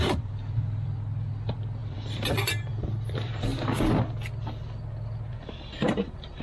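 Cardboard box being handled and turned over on an aluminium table: a few scrapes and knocks, the loudest a thump about three and a half seconds in, over a low steady hum that stops about five seconds in.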